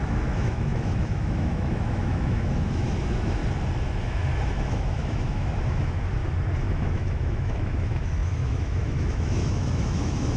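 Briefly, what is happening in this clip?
Car being driven on a wet race circuit: loud, even rumble of the engine mixed with wind and tyre noise on wet tarmac.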